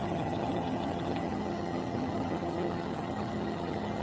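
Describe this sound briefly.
Steady electric hum and fan whir of hot-air soldering equipment running while it heats a circuit board.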